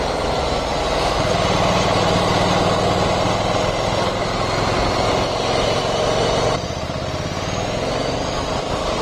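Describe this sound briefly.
Ducati Scrambler Sixty2's 400 cc air-cooled L-twin engine running while under way, with wind rushing over the microphone.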